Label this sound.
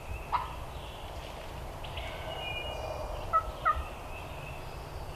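turkey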